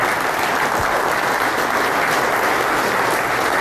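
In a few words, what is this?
applause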